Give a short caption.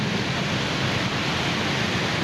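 Motorbike and car traffic passing on a rain-soaked road: a steady hiss of rain and wet tyres.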